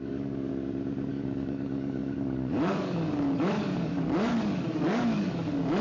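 Benelli 600i's inline-four engine idling, then revved in about five quick blips, the pitch rising and falling with each.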